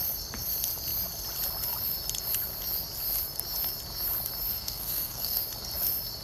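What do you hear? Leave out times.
Night insects chirping in a high, pulsing chorus, with a steadier buzz lower down, over the low rumble of a wood bonfire and its occasional crackles and pops.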